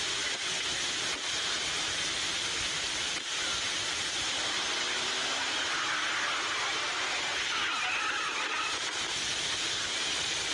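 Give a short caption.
Steady heavy rain: an even, unbroken hiss.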